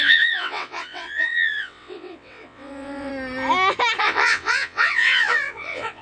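A toddler laughing in high bursts, each round set off by a long, held, silly vocal note from an older child, once at the start and again about two and a half seconds in.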